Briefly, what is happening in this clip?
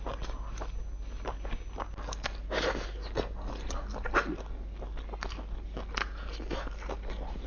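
Close-miked eating: biting into and chewing a crisp pan-fried flatbread sandwich stuffed with sausages, with continual crunching and chewing.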